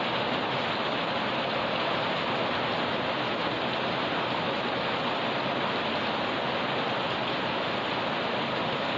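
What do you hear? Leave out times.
Heavy rain pouring steadily onto a paved yard and garden plants: a loud, even hiss that neither swells nor breaks.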